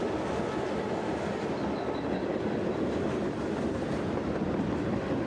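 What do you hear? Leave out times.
Freight train of tank cars and covered hoppers rolling past close by, wheels clattering steadily over the rails, with a few brief squeals of wheel on rail.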